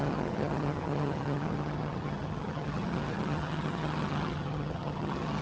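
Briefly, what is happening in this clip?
Small sea waves washing onto a sandy beach, with wind on the microphone.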